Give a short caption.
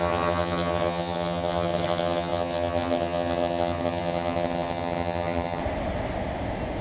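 305 series electric train accelerating out of an underground station: the whine of its SiC VVVF inverter and traction motors rises steadily in pitch over the rumble of the wheels, with scattered clicks from the rails.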